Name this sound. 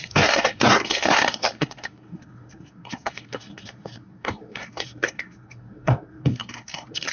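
card pack wrapper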